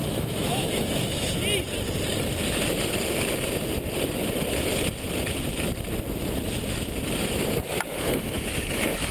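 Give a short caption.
Steady low rush of wind buffeting the microphone of a camera carried by a skier moving fast downhill, mixed with the hiss of skis running over snow.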